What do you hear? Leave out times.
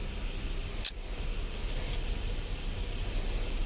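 Steady low rumble and hiss of outdoor noise on a body-worn police camera's microphone.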